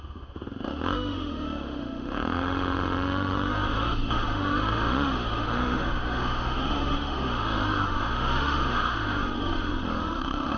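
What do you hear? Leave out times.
Motorcycle engine revving up and down.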